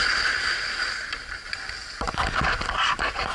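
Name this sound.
skis on snow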